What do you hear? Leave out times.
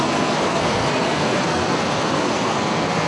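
Mountain stream rushing over rocks: a steady, unbroken rush of white water.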